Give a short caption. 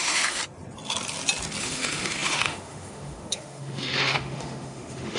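Crispy fried chicken being bitten and chewed.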